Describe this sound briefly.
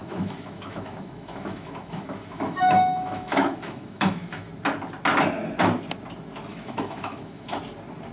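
Screwdriver working the roller adjustment screws in the bottom rail of a sliding patio door's sash, giving irregular clicks and knocks from the tool and sash.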